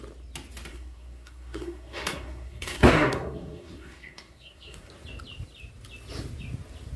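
A man chewing food with small mouth clicks, and one loud knock about three seconds in as a spoon is put down on a metal serving tray. Birds chirp over and over in the background.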